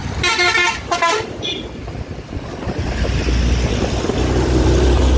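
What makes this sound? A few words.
vehicle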